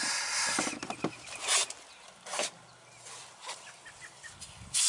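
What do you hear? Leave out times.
Nitrogen hissing from a cylinder regulator and hose during a nitrogen pressure test of a heat pump line set.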